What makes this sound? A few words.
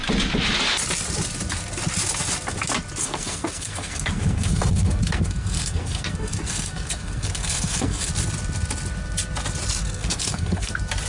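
masking paper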